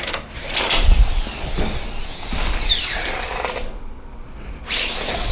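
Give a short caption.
Retractable steel tape measure being pulled out, its blade rattling and clicking as it extends, in two spells with a short pause between.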